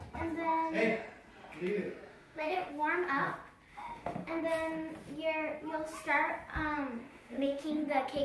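A child's voice talking, the words not made out.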